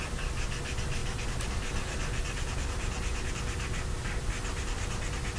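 Felt-tip marker scribbling on paper in rapid, short strokes, faint.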